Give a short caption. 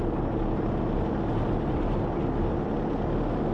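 A vehicle being driven: steady engine and road noise with no break or change.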